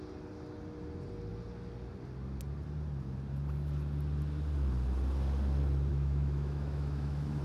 Rose Garden, Allentown, PA, USA - Tilghman & Ott
I recorded this on the corner of Tilghman and Ott with a Sony. There is heavy traffic in this area especially this early on a weekday.